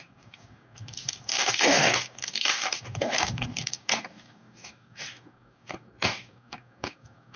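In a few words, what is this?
card pack wrapper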